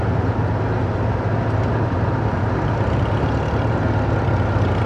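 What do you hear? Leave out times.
Engine running steadily.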